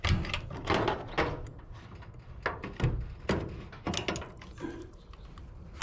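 Irregular metallic knocks and clunks as locking pliers (vise grips) are worked and clamped onto a garage door's steel track. The sharpest knock comes near the end.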